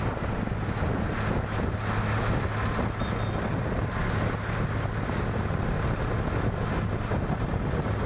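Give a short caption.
Sonalika 39 HP diesel tractor engine running steadily under way, heard from the driver's seat as a constant low drone.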